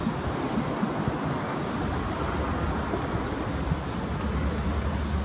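Steady outdoor woodland background hiss with faint distant birds, and a short high bird chirp falling in pitch about one and a half seconds in.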